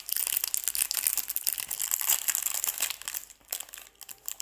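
Clear plastic candy wrapper crinkling as it is handled and pulled off a candy necklace of pink candy beads. The crackle is dense, then dies down about three and a half seconds in.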